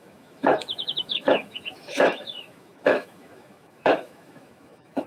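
Kitchen knife chopping vegetables on a cutting board: six sharp strokes, about one a second.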